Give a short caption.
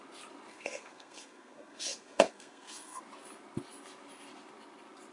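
Cardboard eyeglasses boxes being handled: lids slid off and boxes set down, giving scattered light taps and knocks.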